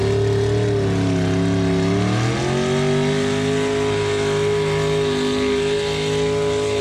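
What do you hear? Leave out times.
Truck engine running and being revved, its pitch dipping and rising.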